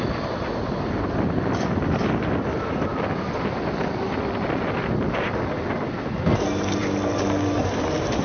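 Wind buffeting the Garmin Virb 360 camera's microphone as it is carried at riding speed on a monopod, a loud, even rushing noise mixed with road rumble. About six and a half seconds in it breaks off abruptly, giving way to steady low hums.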